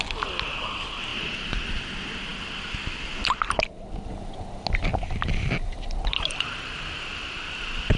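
Water gurgling and sloshing over a steady hiss, with scattered sharp clicks and knocks. There is a cluster of clicks a little past two and a half seconds in and a single louder knock about seven and a half seconds in.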